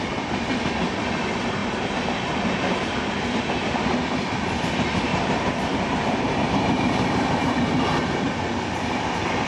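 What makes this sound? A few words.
train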